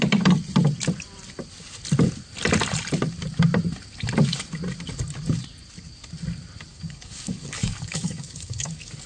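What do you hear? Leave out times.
Potatoes being washed by hand under water poured from a plastic bottle: irregular splashes and dripping as the water hits the potato and hands, with rubbing on the wet skins and soft knocks as potatoes are picked up and set down on the ferns.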